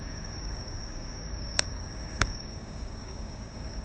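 Crickets trilling steadily in a high, continuous band. Two sharp clicks a little over half a second apart come near the middle.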